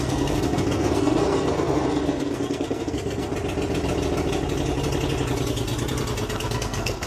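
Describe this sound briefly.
Outboard motor, its cowling off, running steadily.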